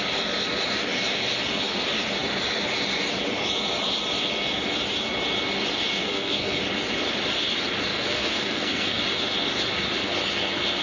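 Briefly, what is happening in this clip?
MH-139A Grey Wolf twin-turboshaft helicopter running on the ground with its rotors turning. It makes a steady, unbroken rotor and engine noise with a high, steady turbine whine.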